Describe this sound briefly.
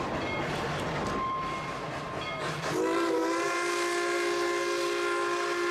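Passenger cars of a steam train rolling past.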